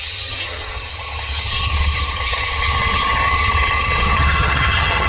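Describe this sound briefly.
Electric toothbrush buzzing against a glass bottle, its pitch wavering.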